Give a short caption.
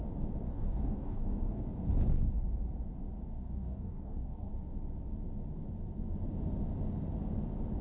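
Car driving slowly on a paved street: a steady low rumble of engine and tyre noise.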